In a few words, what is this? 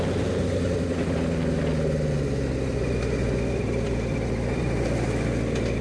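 motorcycle engine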